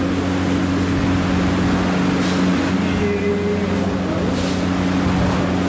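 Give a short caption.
Loud, steady mechanical drone, a motor or engine running, with a constant low hum under a wash of noise.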